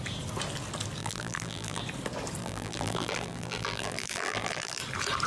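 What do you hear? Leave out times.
A chocolate Labrador retriever chewing and crunching raw food.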